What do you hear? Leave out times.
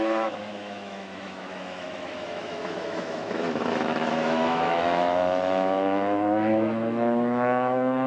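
Lambretta scooter sidecar outfit with a TS1 two-stroke engine accelerating hard.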